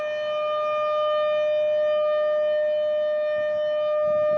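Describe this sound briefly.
American Signal RM-130 rotating electromechanical tornado siren sounding a steady tone on a test. The tone holds one pitch while its loudness swells and fades as the horn turns toward and away.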